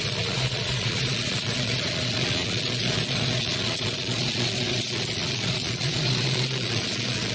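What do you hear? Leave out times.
Electric-motor rotor crushing and separating line running: electric-motor-driven belt conveyors and crushers make a steady, loud machine drone with a low hum and a high hiss.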